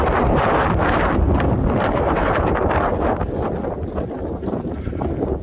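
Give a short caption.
Wind buffeting a handheld phone microphone outdoors, with footsteps and rustling through dry stubble. The noise swells and dips unevenly throughout.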